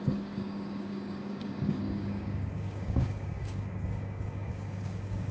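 Silicone spatula stirring and breaking up an egg in a nonstick wok, with a few soft taps against the pan, the sharpest about two and a half seconds in, over a low steady hum.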